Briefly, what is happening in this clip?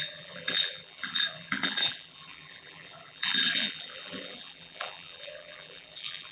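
Close-miked eating sounds: a spoon clinking on crockery along with mouth and chewing noises, in short bursts.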